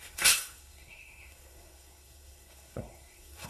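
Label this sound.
handsaw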